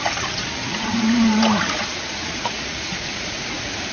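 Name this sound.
cow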